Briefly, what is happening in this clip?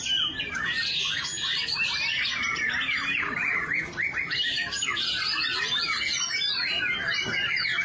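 Several caged songbirds, white-rumped shamas (murai batu) among them, singing at once: a dense, unbroken chorus of fast chirps, trills and whistles.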